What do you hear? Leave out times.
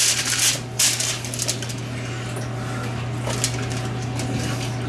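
Aluminum foil crinkling and raw potato chunks and onion pieces clicking against each other as they are spread by hand on the foil.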